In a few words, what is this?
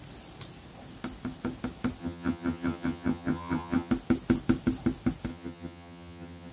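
colored pencil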